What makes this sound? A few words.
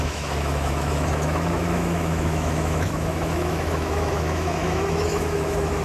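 diesel engine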